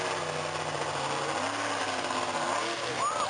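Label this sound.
truck engine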